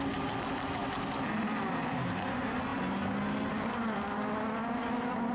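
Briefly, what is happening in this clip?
Several race car engines revving together on the starting grid, their pitches rising and falling and overlapping.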